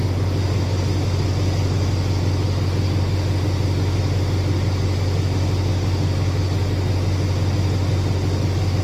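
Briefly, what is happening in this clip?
Alsthom diesel-electric locomotive idling at a standstill, its engine running with a steady, loud low hum.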